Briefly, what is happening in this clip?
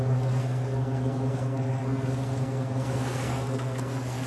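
A motorboat's engine drones steadily, slowly fading over the stretch. As it dies away, small waves lap and splash.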